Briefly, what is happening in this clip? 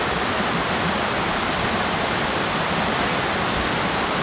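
A tall waterfall cascading down a rock gorge into a pool: a steady, unbroken rush of falling water.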